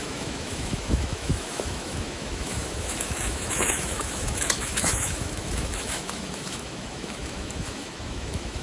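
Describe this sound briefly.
Wind on the microphone with a low rumble, and footsteps crunching and rustling through dry fallen cottonwood leaves.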